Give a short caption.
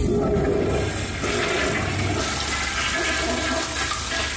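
Commercial flushometer toilet flushing.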